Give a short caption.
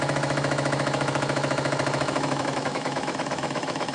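Model horizontal single-cylinder steam engine running on steam, its exhaust and motion beating fast and hard like a machine gun.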